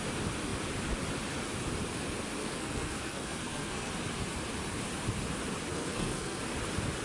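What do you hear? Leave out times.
Rough sea surf breaking and washing over a black volcanic rocky shore: a steady, continuous rush of waves and churning foam.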